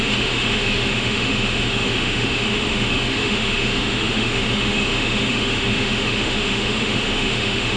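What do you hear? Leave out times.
TIG welder arc on DC.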